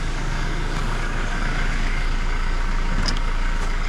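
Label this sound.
car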